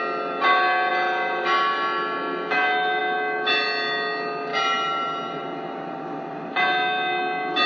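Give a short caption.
Church bells pealing.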